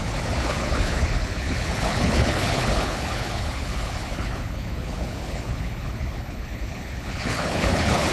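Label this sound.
river water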